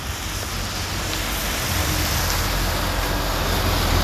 Soundscapes > Urban
A bus passing the recorder in a roundabout. The sound of the bus engine and sound of rain can be heard in the recording. Recorded on a Samsung Galaxy A54 5G. The recording was made during a windy and rainy afternoon in Tampere.
bus, driving, rain